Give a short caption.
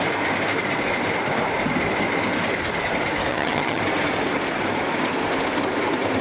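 Miniature ride-on railway train running along the track, its wheels clattering over the rails, with a steady high whine throughout.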